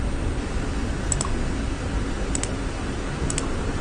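Computer mouse button clicks: three short double clicks about a second apart, over a faint low room hum.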